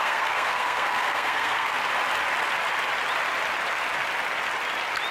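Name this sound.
ride noise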